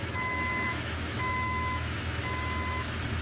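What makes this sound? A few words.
forklift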